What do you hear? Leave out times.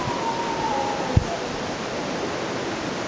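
Steady rushing noise at an even level.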